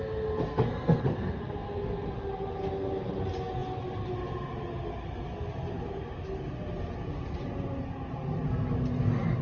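Tokyu 7000 series train (later-batch 7112F) with a Toshiba IGBT VVVF inverter, heard from inside the passenger car: the motor and inverter whine sounds as several tones that slowly fall in pitch as the train slows, over steady wheel and track rumble. A couple of rail-joint clacks come about a second in, and the low rumble grows louder near the end.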